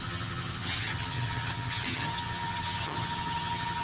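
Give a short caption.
Automatic PCB component insertion machinery running.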